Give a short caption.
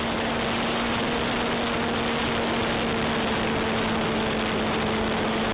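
Axi brushless electric motor spinning an APC 10x5 propeller on an RC aerobatic plane, heard from an onboard camera: a loud, steady propeller drone under heavy wind rush on the microphone.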